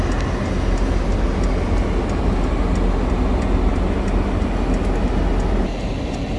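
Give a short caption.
Mercedes-Benz camper van driving on a snow-covered road, heard from inside the cab: a steady low rumble of engine and road noise.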